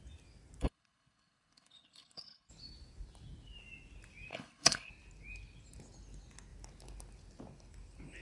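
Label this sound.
arrow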